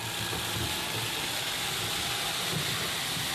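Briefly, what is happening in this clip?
Bosch Unlimited Serie 6 cordless stick vacuum running on its low suction setting: a steady motor whine and rushing airflow hiss. Its motorised brush head is pushed back and forth over ceramic floor tiles, picking up scattered seeds and grit.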